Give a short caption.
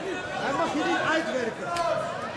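Overlapping voices: several people talking and shouting at once in a large hall.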